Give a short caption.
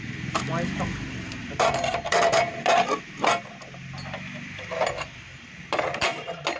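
Metal clinks and knocks as an abrasive cutting-off wheel is handled and fitted onto the spindle flange of a cut-off machine. The knocks come irregularly, some with a short ring.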